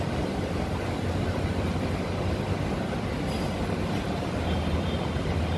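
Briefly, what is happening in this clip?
Steady city traffic rumble echoing along a narrow alley.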